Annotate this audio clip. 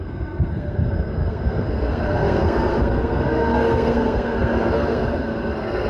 Soundscapes > Urban
Tram passing Recording 15
Rail, Trains, Tram